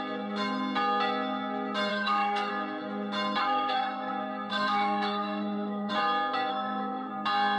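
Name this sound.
church bell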